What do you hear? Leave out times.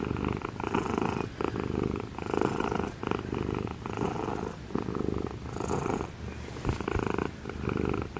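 A domestic cat purring quietly close up.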